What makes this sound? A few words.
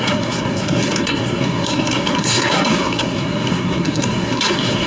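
plastic bag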